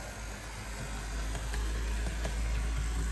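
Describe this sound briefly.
HO-scale Athearn Blue Box GP38 model locomotive running along the track, its motor and drivetrain whirring steadily, growing louder and fainter as it passes close and moves away, with now and then a faint click. A little gear noise comes from its new gears, which have not yet worn in.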